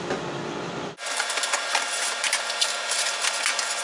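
Plastic wrapping crinkling and cardboard rustling as a faucet in a plastic bag is pulled out of its box: a dense run of small crackles and clicks. It starts abruptly about a second in, after quiet room noise.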